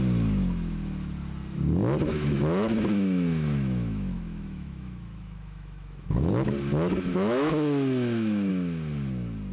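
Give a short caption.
BMW E46 M3's S54 straight-six through a Rogue Engineering El Diablo exhaust, blipped several times. Each rev climbs quickly and falls away more slowly.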